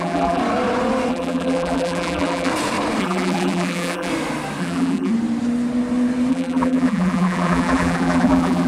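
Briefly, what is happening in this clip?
Lamborghini Aventador V12 supercar engine, loud as it accelerates hard, its pitch climbing and dropping back several times as it goes up through the gears.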